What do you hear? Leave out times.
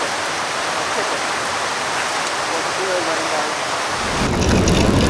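Steady rush of a fast-flowing river over rocks.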